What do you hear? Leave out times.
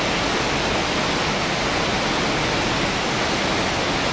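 Glacier-fed mountain torrent rushing through a narrow rock gorge, spilling from a chute into a pool and cascading over boulders: a steady, unbroken rush of white water.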